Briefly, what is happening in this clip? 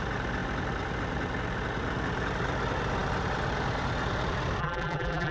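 Scania R490 truck's diesel engine idling steadily.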